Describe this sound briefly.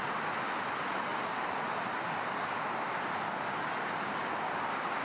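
Steady rush of heavy freeway traffic, cars and trucks passing continuously.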